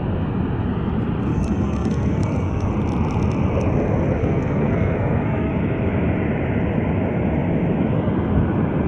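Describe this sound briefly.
Jet airliner engine noise: a steady rush that slowly grows louder.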